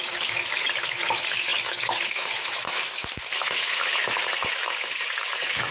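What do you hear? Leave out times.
Raw chicken pieces sizzling steadily in hot oil in a kadai (wok).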